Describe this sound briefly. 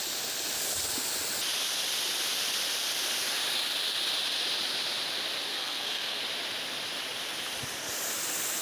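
Small waterfall spilling over rock ledges.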